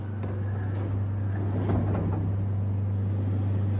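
Overhead electric hoist motor running under load with a steady low hum and a thin high whine, lowering a slung machine cabinet. Some knocking and rattling comes from the load about halfway through.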